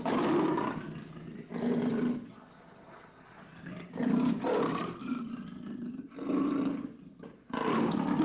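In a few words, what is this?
leopard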